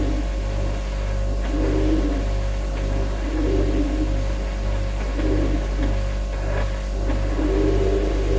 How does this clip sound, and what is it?
The Fridge is cooling down the temperature using a compressor.